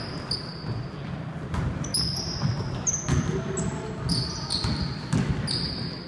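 A basketball bouncing on a hardwood gym floor, with many short, high sneaker squeaks as players cut and stop.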